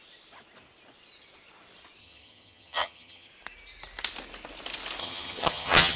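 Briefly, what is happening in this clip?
Footsteps and scattered twig snaps on the forest floor.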